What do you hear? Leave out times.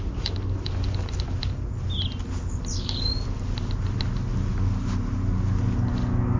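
Birds chirping a few times.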